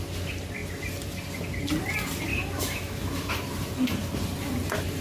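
Eating sounds: a few sharp mouth clicks and crunches from chewing, with fresh vegetable leaves being picked and torn by hand, and some faint chirps.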